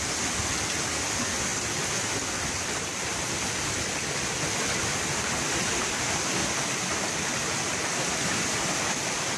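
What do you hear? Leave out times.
Hailstorm with heavy rain: hail and rain falling on the lawn, pavement and parked cars in a dense, steady hiss.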